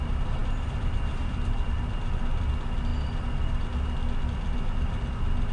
frankfurt, mouson tower, the central ventilation system
the constant humming of the central ventilation system at the mouson tower
soundmap d - social ambiences and topographic field recordings